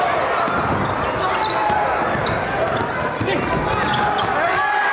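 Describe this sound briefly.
Basketball game sounds: a ball bouncing on the court amid many overlapping, indistinct voices of players and spectators.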